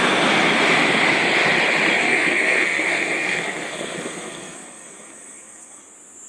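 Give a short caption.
A train passing on an elevated railway viaduct.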